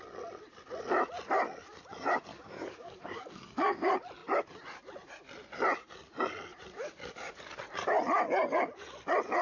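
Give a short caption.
Tibetan Mastiffs barking in repeated bursts of several barks each.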